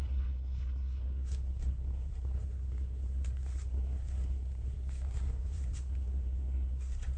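Motorboat engine running with a steady low rumble, a few faint ticks over it.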